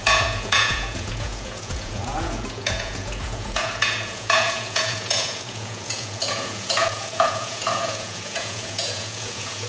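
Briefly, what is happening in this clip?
Garlic and onion sautéing in oil in a pot, a steady sizzle, with a metal spoon stirring and scraping against the pot in repeated irregular strokes.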